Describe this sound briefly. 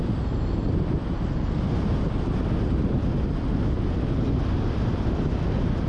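Steady low rumble of road and wind noise from a car driving along a multi-lane road.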